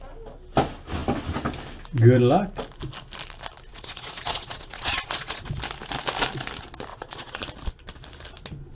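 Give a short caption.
A sealed Panini Playbook football card box being torn open by hand, its plastic wrapping and cardboard tearing and crinkling in irregular bursts with scattered clicks.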